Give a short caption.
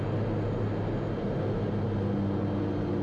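Single-engine propeller aircraft's engine and propeller running steadily, heard inside the cockpit while the plane taxis after landing.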